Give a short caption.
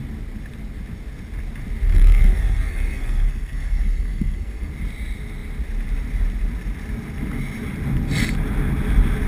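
Wind rushing over the microphone of a camera carried by a skier on a downhill run, with the hiss of skis sliding on snow.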